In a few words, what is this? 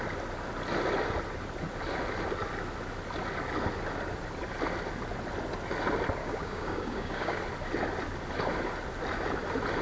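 waves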